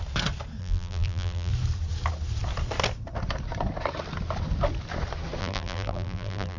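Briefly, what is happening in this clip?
Plastic bags, paper receipts and cardboard packaging rustling and crinkling as gloved hands and a reach-grabber tool sort through discarded items, with many short irregular crackles and clicks over a constant low rumble.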